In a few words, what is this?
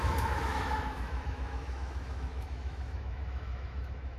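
passenger train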